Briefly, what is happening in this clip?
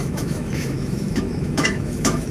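Blacksmith's tongs and metal pieces clinking lightly as they are handled at a forge: a few sharp, irregular clicks over a steady low hum.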